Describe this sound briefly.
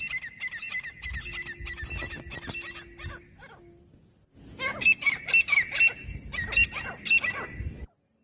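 Grey francolins calling: a fast, evenly repeated series of sharp notes.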